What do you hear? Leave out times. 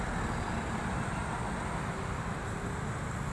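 Steady road traffic noise.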